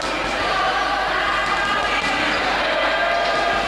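A few sharp knocks from the boxers in the ring, the two clearest about two seconds apart, over voices carrying in a large hall.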